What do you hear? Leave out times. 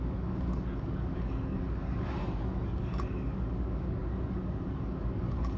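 Steady low road and engine noise of a car driving along, heard from inside the cabin.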